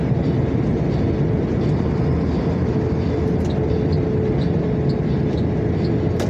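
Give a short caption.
Steady road and engine noise of a vehicle cruising at highway speed, heard from inside the cab.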